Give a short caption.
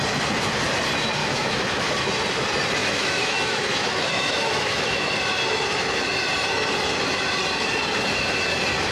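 Double-stack intermodal well cars of a freight train rolling past, a loud steady noise of steel wheels on rail.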